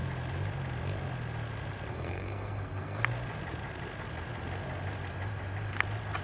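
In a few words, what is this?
horse harness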